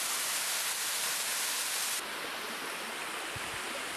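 Waterfall rushing loudly and steadily. About two seconds in it cuts abruptly to a quieter rush with a few low thumps.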